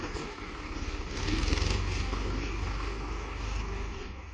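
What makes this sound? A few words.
tractor engine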